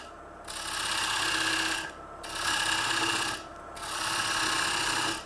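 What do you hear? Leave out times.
A gouge cutting into a spinning ash bowl blank on a Record Power Coronet Herald wood lathe, hollowing it with a series of V-cuts.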